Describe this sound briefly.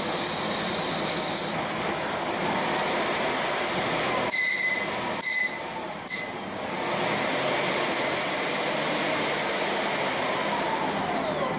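CNC lathe machining bar stock under flood coolant: a steady hiss of coolant spray and cutting noise.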